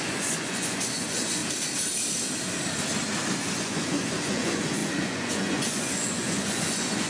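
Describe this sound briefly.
Florida East Coast Railway freight train's hopper cars rolling past close by: a steady, loud noise of steel wheels running on the rails.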